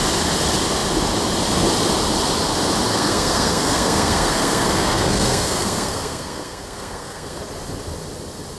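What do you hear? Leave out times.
Ocean surf breaking on a sandy beach, a steady wash of noise that swells and ebbs.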